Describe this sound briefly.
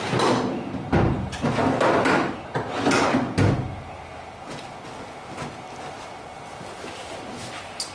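Rummaging at a workshop storage cabinet.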